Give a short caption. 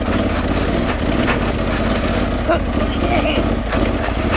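Aprilia Tuareg 660 parallel-twin engine running on a rocky climb.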